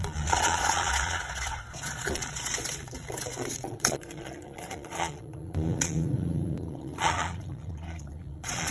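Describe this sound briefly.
Drink-making sounds.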